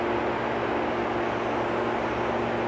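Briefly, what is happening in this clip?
Paint booth ventilation running with a steady hum and rush of air, overlaid by the hiss of a paint spray gun.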